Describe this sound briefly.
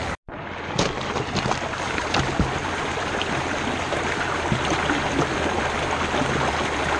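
Shallow river water rushing steadily over rocks in small rapids, close to the microphone.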